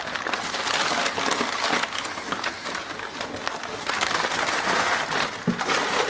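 Crumpled brown kraft packing paper crinkling and rustling as it is pulled out of a cardboard shipping box and handled, with a busy crackle throughout that falls away sharply near the end.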